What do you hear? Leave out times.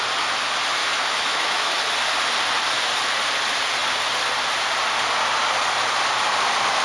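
Several O-gauge electric model trains running at once on three-rail metal track: a steady, even whir of wheels and motors with no break.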